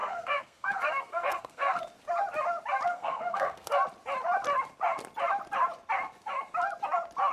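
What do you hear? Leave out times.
A pack of beagles baying in a fast, steady string of short barks as they run a rabbit by scent.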